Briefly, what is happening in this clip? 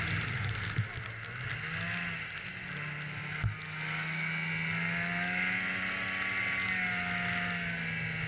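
Snowmobile engine running steadily at speed.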